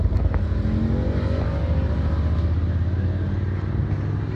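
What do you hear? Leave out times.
1974 Kawasaki H1 500cc two-stroke triple running close by.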